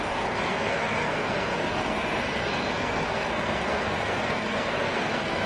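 De Havilland Canada Dash 8's turboprop engines running steadily as the airliner taxis: a loud, even rushing noise with a faint high whine.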